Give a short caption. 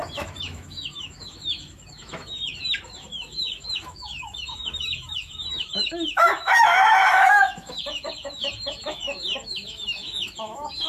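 Chickens in a coop: quick high chirping runs throughout, broken by a few short flaps of wings.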